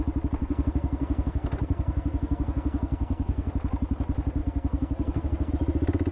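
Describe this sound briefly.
Kawasaki KLR650's single-cylinder four-stroke engine running at low trail speed, swelling briefly several times as the throttle is opened over the rough ground. A few sharp knocks and clatters sound over it.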